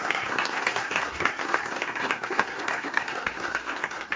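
An audience applauding, with many hands clapping steadily.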